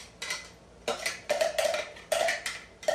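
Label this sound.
plastic container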